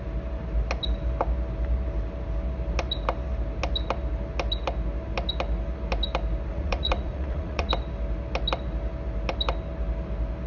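Control-panel buttons on a Beam Blue Evolution S+ steam cleaner being pressed about a dozen times, roughly once a second, each press a click followed by a short high beep, as the hot-water module is switched on and its water quantity stepped through. A steady hum runs underneath.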